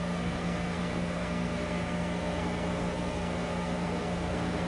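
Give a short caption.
A steady machine hum with a few sharp clicks as the controls of a welding machine are set.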